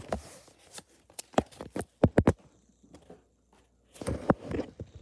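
Handling noise close to the microphone: three bursts of rustling and thumps, with a quick run of four sharp knocks about two seconds in.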